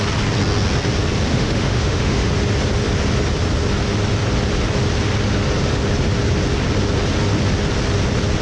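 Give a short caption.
Motorcycle engine held at a steady high rev at about 160 km/h, a constant drone under heavy wind rush on the microphone.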